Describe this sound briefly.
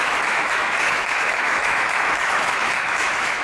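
Audience applauding.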